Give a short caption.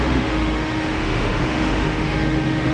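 Steady mechanical drone over street noise.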